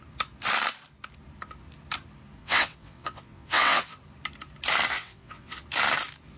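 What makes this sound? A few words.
ratchet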